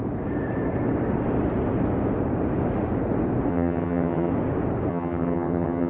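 Steady background hiss and rumble of the recording, almost as loud as the talk itself, during a pause in speech. A brief swish comes just after the start.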